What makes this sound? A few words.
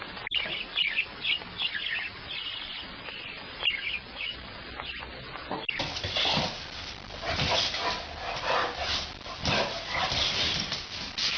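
dog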